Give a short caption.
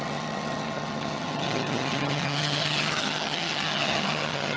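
A car engine running steadily.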